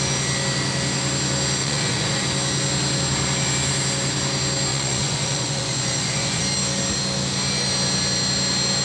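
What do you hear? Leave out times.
CNC vertical machining centre running.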